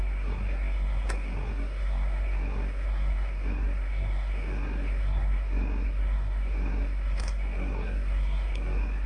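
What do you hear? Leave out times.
Steady low hum with a thin high whine, unchanging in level throughout, with a few faint clicks.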